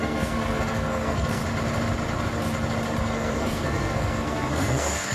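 The two-stroke twin engine of a 2002 Arctic Cat ZR 600 EFI snowmobile running steadily, with a slight shift in pitch about five seconds in.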